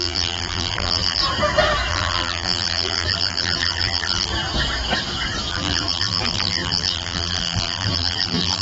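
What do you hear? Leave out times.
Insects chirping in repeated pulsing trains, with a few light knocks from bamboo poles being handled.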